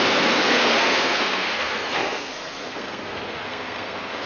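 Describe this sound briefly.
Small waves breaking and washing up a sandy beach.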